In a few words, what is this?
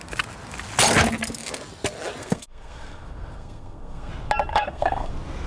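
aerosol can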